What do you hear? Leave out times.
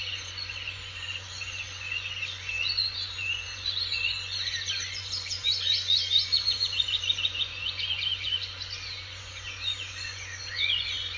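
Several songbirds singing at once, overlapping runs of quick chirps and trills that come and go throughout.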